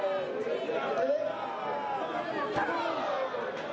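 Crowd of spectators, many voices talking and calling out over one another, with two brief sharp knocks in the second half.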